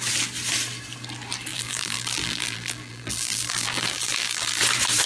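Clear plastic wrapping around coins crinkling as hands handle and unwrap it. The crackling is light at first and gets denser and louder in the last two seconds.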